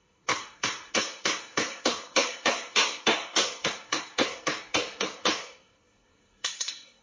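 A small hammer tapping a dented metal body-trim strip against a wooden block to straighten it out: a steady run of about eighteen even strikes, about three or four a second, each ringing briefly. After a short pause come a couple of quick, lighter taps.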